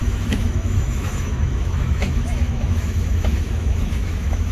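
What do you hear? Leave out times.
Steady low rumble on a handheld camera's microphone as it is carried along on foot, with a few faint clicks.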